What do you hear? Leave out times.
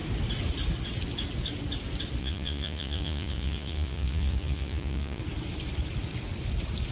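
Steady low wind rumble on the microphone, broken by about a dozen scattered short sharp sounds of a person moving through a karate kata: stepping, stamping and turning on a hard tiled floor.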